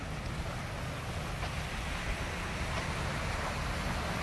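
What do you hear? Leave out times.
Heavy dump truck driving past close by through shallow muddy floodwater, its tyres churning the water.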